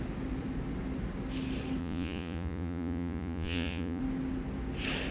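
Underground railway platform ambience: a steady low hum with a faint steady tone in it, broken by three short hissing puffs about one and a half, three and a half and five seconds in.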